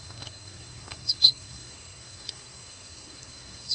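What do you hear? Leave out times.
Fledgling American goldfinch calling.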